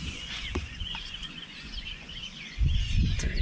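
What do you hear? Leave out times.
Several small birds chirping and calling, with short rising and falling notes throughout.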